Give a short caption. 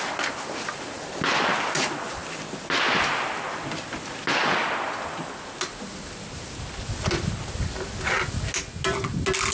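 Gunfire on a covered firing range.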